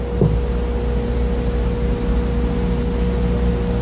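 Steady background hum of an old film soundtrack: a single unchanging mid-pitched tone over a low hum, with one short pop about half a second in.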